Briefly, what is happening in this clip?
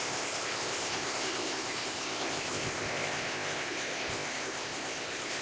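Heavy tropical rain pouring down, a steady loud rush of falling water.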